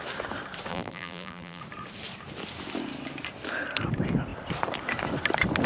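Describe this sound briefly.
Footsteps swishing and crunching through short grass as a person walks across a field, with scattered rustling and knocks of handling.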